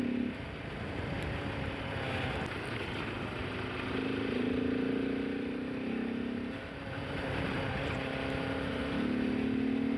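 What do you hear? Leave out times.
Bajaj Pulsar RS200's single-cylinder engine under way, its pitch climbing as it accelerates and dropping back on the throttle several times, with wind rushing over the microphone.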